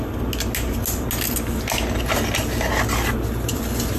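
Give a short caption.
Sharp clicks and taps of small crafting tools being handled on a granite countertop: a pen, metal scissors and a plastic ink pad case. A few light taps come first.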